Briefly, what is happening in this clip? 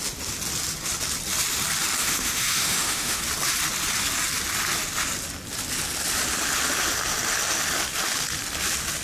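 Thin plastic shopping bag crinkling as hands fold it over and press it flat, in long stretches of crackling with short pauses and a few sharper crackles.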